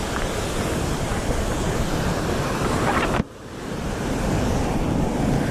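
Steady rushing roar of a waterfall mixed with wind buffeting the microphone. A sharp knock comes about three seconds in, and the sound drops away briefly after it.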